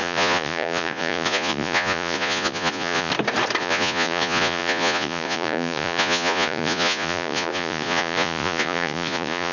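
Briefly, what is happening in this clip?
Hail pelting down with rain in a dense, continuous clatter of sharp impacts.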